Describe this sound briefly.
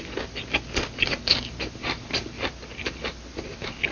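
Close-miked chewing of a mouthful of ssambap, braised sardines and rice wrapped in a leaf.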